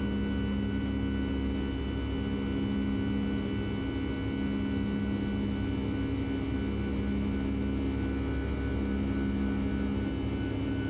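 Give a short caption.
Rolls-Royce RB211-535E4B turbofan of a Boeing 757-200 at climb thrust after takeoff, heard inside the cabin.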